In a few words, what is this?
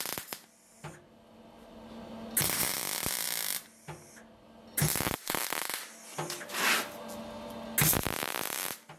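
gas torch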